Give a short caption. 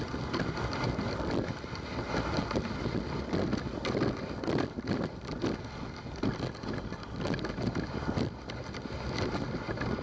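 Dog sled moving along a snowy trail: a steady scraping hiss of the runners over the snow, with frequent sharp knocks and clicks from the sled, a few of them louder, and some wind on the microphone.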